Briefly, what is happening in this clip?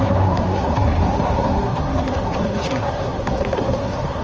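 Light clicks and taps of soldered wires and small tools being handled, over a steady low hum and rumble.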